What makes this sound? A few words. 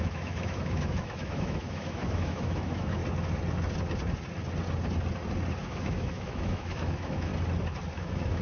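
combine harvester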